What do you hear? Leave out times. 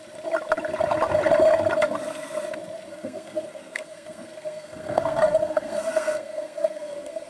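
Scuba diver breathing through a regulator underwater.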